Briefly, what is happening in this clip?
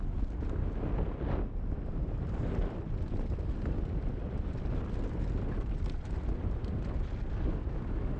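Wind buffeting a GoPro microphone as a Santa Cruz Bronson mountain bike is ridden along a dirt trail, with rattles and knocks from the bike over rough ground.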